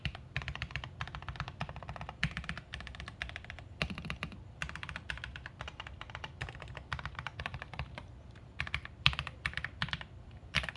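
Typing on a foam-modded Akko ACR67 mechanical keyboard with Gateron Oil King linear switches on a polycarbonate plate and silent PBT keycaps. The keystrokes are a fast, creamy, poppy patter in quick runs with short pauses, stopping near the end.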